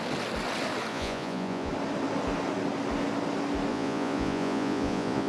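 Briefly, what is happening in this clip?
Boat under way on open water: wind buffeting the microphone and water rushing and splashing, with a regular low thudding.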